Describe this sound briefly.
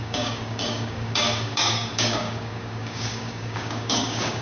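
Metal ladle stirring soup in a metal cooking pot: about a dozen irregular clinks and scrapes against the pot's side.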